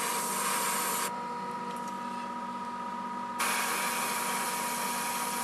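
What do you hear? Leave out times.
Iwata gravity-feed airbrush spraying in two stretches of hiss.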